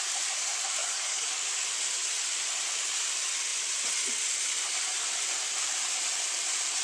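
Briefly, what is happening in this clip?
Many battery-powered Trackmaster toy trains running at once on plastic track: a steady, high whirring hiss from their small electric motors and wheels.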